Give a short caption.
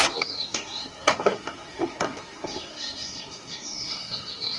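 Wooden spatula knocking and scraping against a nonstick frying pan while stirring sliced onion and garlic in hot oil.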